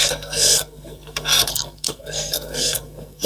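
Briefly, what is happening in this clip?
Eating sounds from a pot of spicy bakso aci soup: a metal spoon and fork scraping and clicking against the stainless steel pot, between bursts of slurping and chewing.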